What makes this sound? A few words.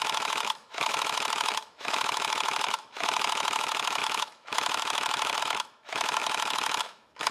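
airsoft gun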